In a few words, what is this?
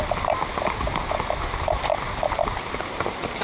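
horse hooves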